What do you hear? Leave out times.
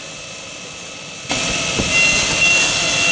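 A brush sweeping aluminium chips off a milling machine's table in a few quick strokes.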